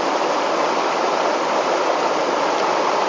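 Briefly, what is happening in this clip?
River water pouring over a low weir: a steady, even rushing that does not change.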